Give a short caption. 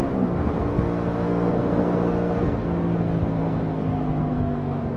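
Aprilia Tuono 660's parallel-twin engine running under way.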